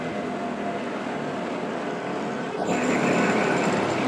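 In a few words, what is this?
utility vehicle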